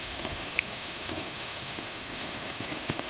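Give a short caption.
A thin slice of pork sizzling steadily on a wire grill over glowing charcoal, with many small crackles and pops from the fat.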